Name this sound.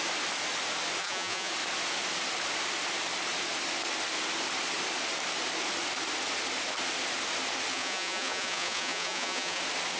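noise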